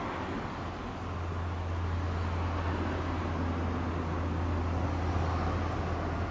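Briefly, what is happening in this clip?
Road traffic.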